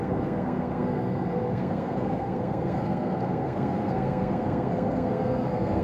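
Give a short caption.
A car driving on a road.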